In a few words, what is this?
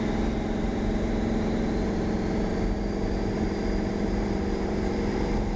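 car engine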